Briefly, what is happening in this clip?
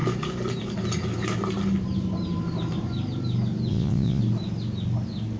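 Fish crackers rattling and clicking inside a glass jar as it is shaken.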